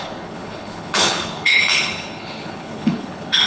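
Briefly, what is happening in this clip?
Dishes and a glass being handled and set down: a series of sharp knocks and clinks, a few of them ringing briefly with a glassy tone.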